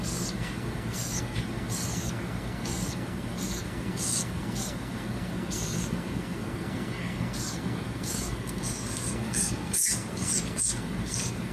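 Baby woodpecker giving a steady run of short, high-pitched calls, about one and a half a second, with a few louder ones near the end.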